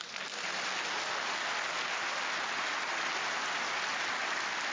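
Snooker audience applauding, breaking out at once and holding steady throughout. The commentator thinks the applause is for a player on another table.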